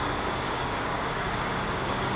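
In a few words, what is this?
truck engine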